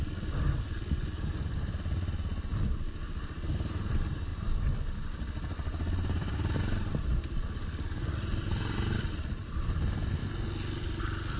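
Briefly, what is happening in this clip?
Yamaha SR150 motorcycle's small single-cylinder engine running steadily, heard from the saddle.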